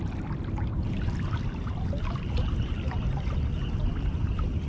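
Flowing river water trickling and rippling steadily, with a low rumble underneath and a few small clicks.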